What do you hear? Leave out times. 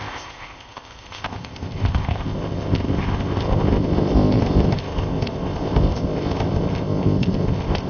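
Wind buffeting the microphone while a mountain bike speeds down a rough dirt trail: a steady rumble of tyres and rushing air, with small clicks and rattles from the bike over the bumps.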